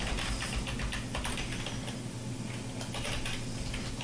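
Computer keyboard typing: a run of keystrokes during the first second and a half, a pause, then another short flurry of keys about three seconds in.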